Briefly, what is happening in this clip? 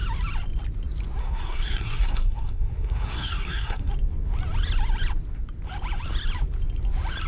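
Spinning reel being cranked steadily while reeling in a hooked fish on a bent rod.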